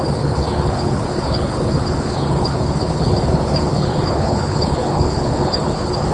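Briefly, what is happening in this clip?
Steady chorus of crickets and other insects: a high, evenly pulsing chirp over a thinner, still higher continuous trill.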